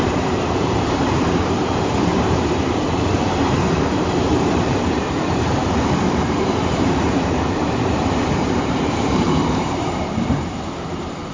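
JR Central 383 series limited-express electric train passing through the station at speed without stopping: a steady rush of wheels on rail and air. The noise fades about nine and a half seconds in as the last cars go by.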